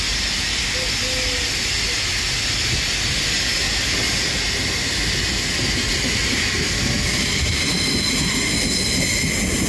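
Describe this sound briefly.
Train moving through a station.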